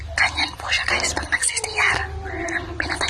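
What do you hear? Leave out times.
Whispered speech, breathy and broken into short phrases, over a steady low hum.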